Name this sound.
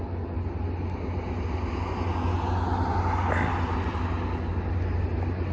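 diesel locomotive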